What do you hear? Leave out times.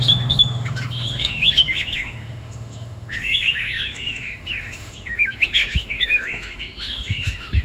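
Caged red-whiskered bulbuls singing in competition: short, bright warbled phrases repeated over and over, several birds answering one another with hardly a gap.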